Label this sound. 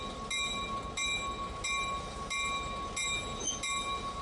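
locomotive bell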